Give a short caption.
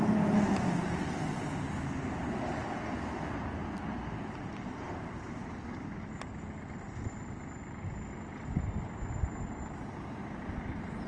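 Volvo B10BLE Wright Renown single-decker bus driving past with a loud, steady whine from its cooling fan over the diesel engine and road noise.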